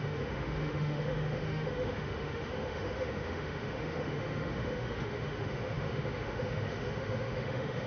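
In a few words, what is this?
machine hum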